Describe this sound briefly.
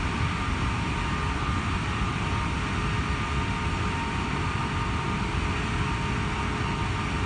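Rolls-Royce Trent 895 turbofan on a Boeing 777 running on the ground with a loud rush and a steady high whine.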